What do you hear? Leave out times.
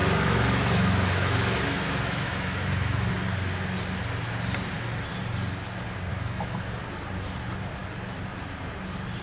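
Distant jet roar of an Airbus A330-243 with Rolls-Royce Trent 700 engines cruising high overhead.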